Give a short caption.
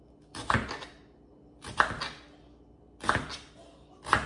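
Crinkle-cut knife slicing through a raw potato and knocking on a wooden cutting board.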